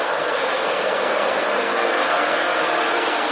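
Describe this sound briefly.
Case IH Steiger 370HD's six-cylinder turbocharged diesel engine working steadily under load while pulling a disk ripper through corn stalks, with the noise of the tillage tool in the soil.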